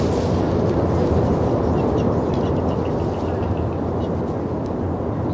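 Steady low outdoor background noise with a few faint, short, high chirps or ticks scattered through the middle.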